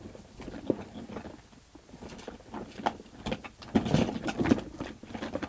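Soft, irregular tapping and rustling of hands handling things close to a phone's microphone.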